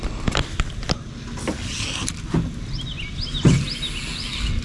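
Sharp clicks and knocks of a baitcasting rod and reel being handled and cast from a boat, about half a dozen in all, with the loudest sharp click about halfway through and a duller knock a little later.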